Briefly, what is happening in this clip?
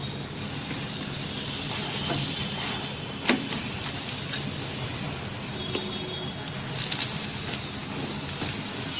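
Oil sizzling and crackling under a roti on a hot tawa.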